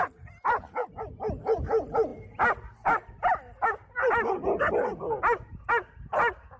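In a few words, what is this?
dog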